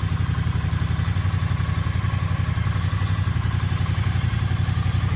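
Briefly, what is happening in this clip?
Triumph Bonneville T100's 900 cc parallel-twin engine, with its 270-degree firing order, idling steadily with no revving.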